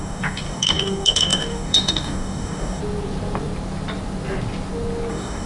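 Billiard balls clicking off each other and off the small standing pins in a five-pins game, a quick cluster of sharp clicks with a short ring about a half to two seconds in. A few faint taps follow.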